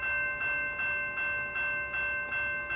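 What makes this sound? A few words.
crossing bell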